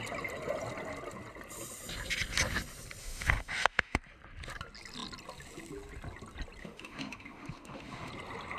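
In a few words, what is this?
scuba bubbles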